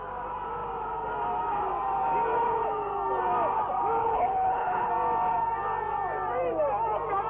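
A crowd of many voices shouting and cheering together at once, some cries held long, in celebration of a championship win.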